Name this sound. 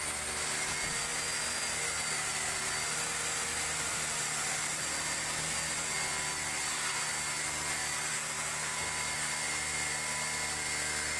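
angle grinder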